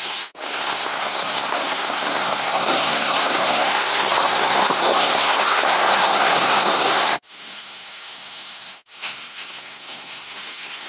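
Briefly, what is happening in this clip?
Strips of raw jackfruit sizzling as they deep-fry in hot groundnut oil, a steady crackling hiss broken by several abrupt cuts.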